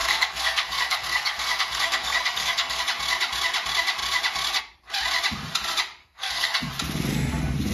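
Electric starter cranking a Chinese ATV's four-stroke engine, started cold without choke. It cranks for about five seconds, stops, cranks briefly again, then the engine catches about six and a half seconds in and settles into a steady idle.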